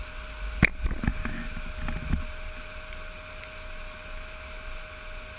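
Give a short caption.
Honda 150 four-stroke outboard motor running under load as it tows a skier.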